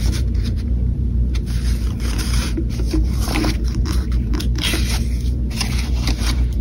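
Paper rustling and crackling as the pages of a printed instruction booklet are handled and turned, over a low steady hum.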